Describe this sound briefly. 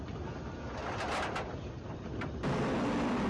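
Green bean processing machinery.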